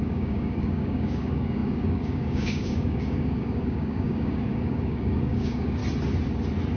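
Steady low background rumble, with two faint short rustles a few seconds apart.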